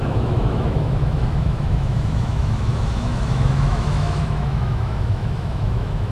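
Steady low background rumble of outdoor ambient noise.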